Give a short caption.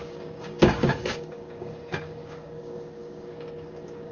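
Wooden spoon stirring thick white sauce in a skillet, with a few light knocks against the pan.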